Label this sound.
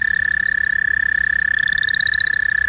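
toad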